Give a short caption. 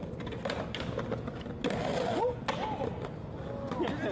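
A skateboard on concrete: sharp clacks and impacts of the board popping and landing.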